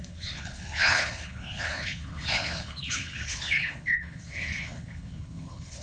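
Birds chirping faintly, a scatter of short calls and brief pitch glides, over the soft rustle of hands rubbing a crumbly flour-and-khoya mixture in a metal bowl.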